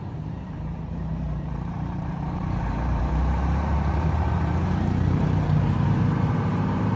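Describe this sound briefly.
Volvo FH 540 truck's diesel engine running under load as the loaded truck creeps slowly through mud.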